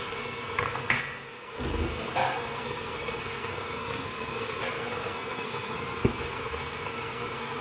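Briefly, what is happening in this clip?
Steady machine noise, a hum under a rushing whir.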